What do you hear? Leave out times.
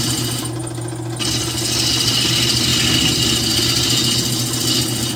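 Wood lathe motor running with a steady hum while a gouge cuts the spinning face of a cherry-burl plate blank.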